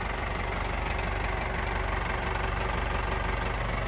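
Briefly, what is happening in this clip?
Yanmar inboard marine diesel engine running steadily, heard close up in its open engine compartment.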